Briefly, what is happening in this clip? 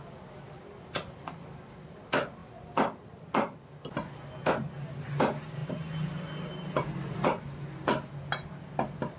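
Butcher's cleaver chopping chicken into pieces on a chopping block.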